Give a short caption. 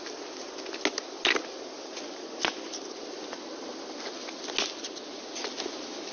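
Several separate wooden knocks and clunks of birch rounds and split pieces being handled and stood up for splitting.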